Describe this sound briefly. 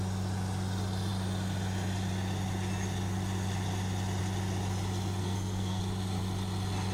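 Truck-mounted borewell drilling rig running steadily, a deep even drone that holds without change, over the hiss and splash of air-lifted water and slurry spraying out of the bore casing: the bore has struck water.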